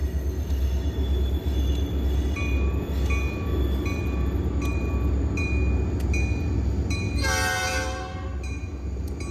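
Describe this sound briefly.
Two EMD SD40-2R diesel locomotives rumbling past at a grade crossing.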